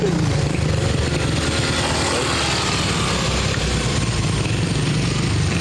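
Small motor scooter engine idling steadily close by.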